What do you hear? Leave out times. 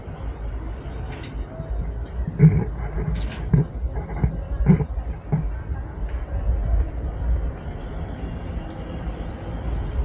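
Busy street ambience: passers-by talking in snatches over a steady low rumble, with scattered knocks and clicks.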